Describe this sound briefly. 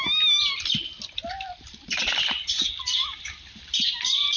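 Troop of rhesus macaques.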